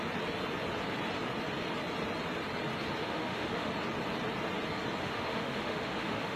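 Steady, loud rush of fast-flowing river water tumbling over rocks.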